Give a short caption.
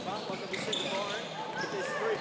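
Indoor basketball game in an echoing hall: players' and spectators' voices, with a basketball bouncing on the hardwood floor.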